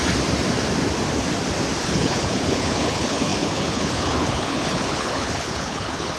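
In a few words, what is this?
ocean surf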